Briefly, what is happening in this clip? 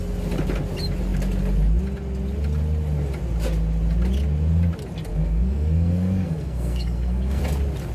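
A heavy loader's engine repeatedly revving up and dropping back as it works its hydraulics, with a few sharp metal clanks.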